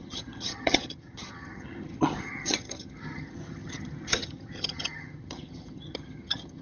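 A heavy chopping knife scraping and chopping pieces of coconut frond stalk (madal) into strips on a concrete floor. It makes an irregular run of sharp clicks and knocks, the loudest about two seconds in and again near the end.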